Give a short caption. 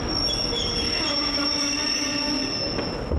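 Steel wheels of slowly moving passenger coaches squealing on the rails.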